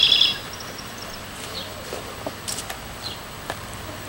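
A short, fast bird trill right at the start, then near quiet with a few faint high chirps.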